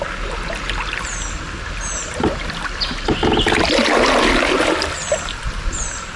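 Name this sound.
kayak paddle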